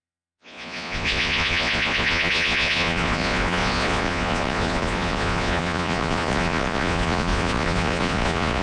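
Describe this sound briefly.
Woodland wildlife calls: several bursts of a high, fast-pulsed trill.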